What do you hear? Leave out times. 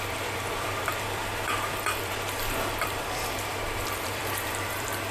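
Fingers mixing rice and dal on a plate: soft wet squishing with a few small clicks and taps, over a steady low hum.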